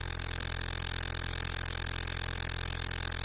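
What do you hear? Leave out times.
A loud, steady, engine-like low drone made of fixed tones, with no change in pitch or level.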